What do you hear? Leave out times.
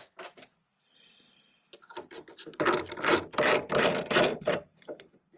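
Metal clicking and clattering of a pillar drill's chuck being loosened and tightened by hand while a milling cutter is swapped for a twist drill. It comes in several uneven bursts with pauses between.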